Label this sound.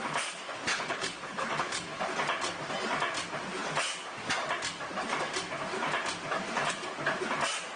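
stationary engine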